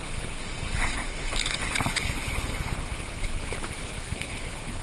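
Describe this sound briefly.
Low, steady rumble of a sportfishing boat's engines with water moving along the hull, with a few faint clicks.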